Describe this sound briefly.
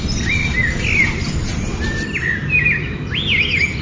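Several birds chirping and singing in quick, repeated short calls over a steady low rumble.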